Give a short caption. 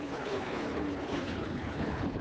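Several demolition derby trucks' engines revving hard together, their pitch rising and falling again and again over a steady engine drone.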